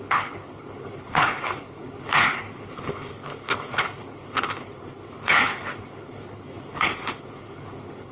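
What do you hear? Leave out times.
Knife chopping fruit on a wooden cutting board.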